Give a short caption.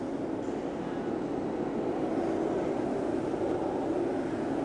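Waste-oil burners of a brick batch kiln burning steadily while the kiln warms up. The noise is loud, continuous and even, with a heavy low-to-middle rumble and no rhythm.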